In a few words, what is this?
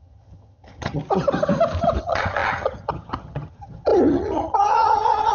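laughter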